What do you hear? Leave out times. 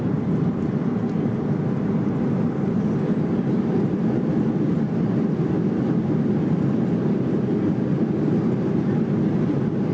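Cabin noise of a Boeing 737 slowing on the runway just after touchdown, with its spoilers raised: a loud, steady rumble of jet engines and rolling wheels heard through the fuselage.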